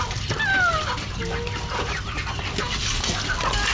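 A chicken gives one falling call about a second in, amid scattered small clicks and rustling.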